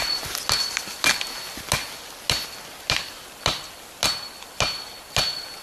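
A wooden stake being hammered into the ground with a wooden-handled striker: a steady run of about a dozen sharp knocks, roughly two a second, some with a brief high ring after the blow.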